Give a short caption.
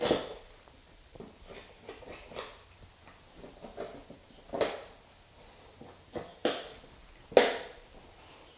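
Metal scissors snipping meat and tendon off a pheasant's wing bones.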